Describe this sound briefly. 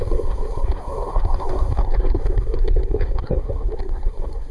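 Muffled sound from a camera held under the sea.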